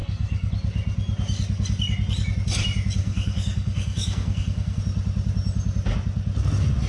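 A small engine idling steadily with a fast, even low putter.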